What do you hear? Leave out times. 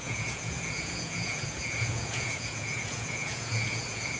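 Night insects chirping faintly and steadily in several high, pulsing trills, over a faint low hum.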